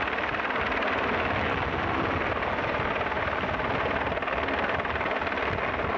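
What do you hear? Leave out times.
Helicopter flying in and coming overhead, its rotor and engine noise loud and steady.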